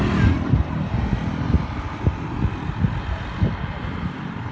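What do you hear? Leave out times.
Road traffic.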